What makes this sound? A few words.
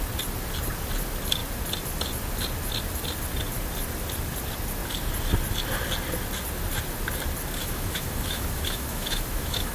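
hoof pick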